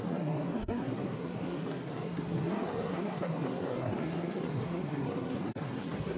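Steady rain falling on a roof, an even hiss without any distinct drops standing out.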